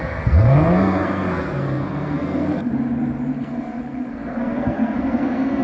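Small-engined 1400 cc-class rally car revving, its pitch sweeping sharply up about half a second in as it pulls away, followed by a steadier, quieter engine drone.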